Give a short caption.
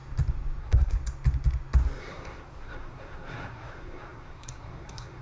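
Typing on a computer keyboard: irregular, quiet key clicks in short runs, over a faint steady low hum.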